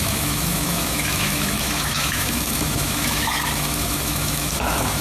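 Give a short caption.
Onion-tomato masala sizzling gently in a clay pot over the gas flame, a steady soft frying hiss.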